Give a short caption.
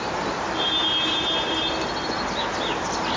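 Birds singing over a steady rushing background.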